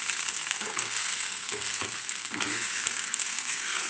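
Rice frying in a small pan, sizzling steadily while a spoon stirs and scrapes through it about once a second.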